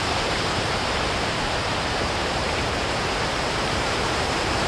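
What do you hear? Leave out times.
Steady wind blowing through the forest trees, an even hiss with no clear rise or fall.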